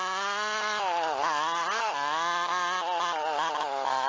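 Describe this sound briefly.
Small single-cylinder four-stroke engine of an old Honda 50 Mini Trail monkey bike being ridden.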